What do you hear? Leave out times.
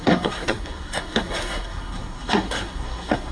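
Window weather strip being prised off a Triumph Acclaim's rear door by hand: scattered clicks and scraping as the strip and its clips are worked free.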